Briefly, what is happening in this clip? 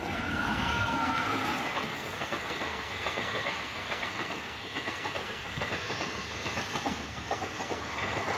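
Indian Railways express passenger train passing close by at high speed, its coach wheels clattering rapidly over the rail joints.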